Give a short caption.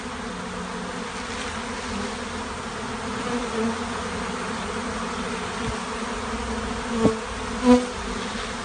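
A honeybee swarm in flight: many bees making a dense, steady hum.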